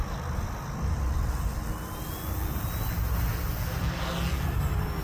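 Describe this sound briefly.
Wind buffeting the microphone in heavy low gusts. Over it.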